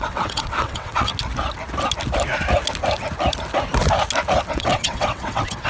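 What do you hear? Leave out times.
Running footfalls of a person and an English bulldog on a dirt trail.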